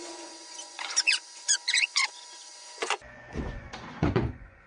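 Rapid squeaky chirps and twittering glides over a faint steady tone, cutting off abruptly about three seconds in. A few low thuds and rattles follow as the lead is taken off the improvised capacitor-bank switch and it jiggles.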